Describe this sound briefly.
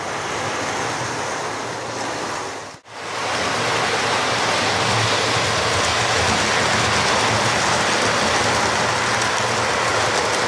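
Model Class 43 (InterCity 125) trains running on a model railway layout: a steady rattle and hum of wheels on the track and small motors.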